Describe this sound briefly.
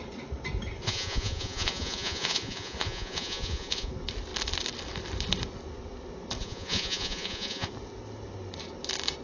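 Stick welding on a steel box-section tube with a small inverter arc welder.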